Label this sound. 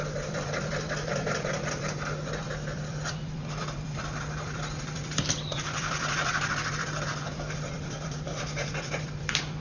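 pencil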